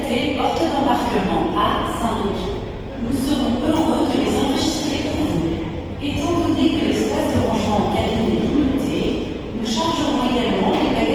Soundscapes > Indoors
Recorded in Geneva Airport by phone, recording captures the atmosphere of interior soundscape and overhead announcements echo softly against the concourse.
ambient, terminal, sound, public, airport, travel, field, Geneva, indoors, background, announcements, space, noise, recording, airplane